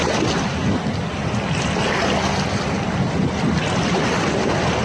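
Wind buffeting the microphone over choppy sea water, a steady rumbling rush with the slosh of small waves.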